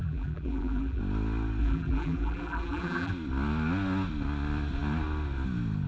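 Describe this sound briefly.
Yamaha YZ250F's 250 cc four-stroke single-cylinder engine heard from on board while riding, its pitch rising and falling over and over as the throttle is opened and closed through the track's turns and jumps.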